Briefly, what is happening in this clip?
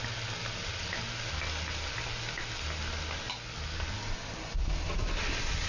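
Flaked salt cod landing in a frying pan of softened leek, onion and garlic, sizzling steadily while a wooden spoon scrapes it from a glass bowl, with a few light clicks.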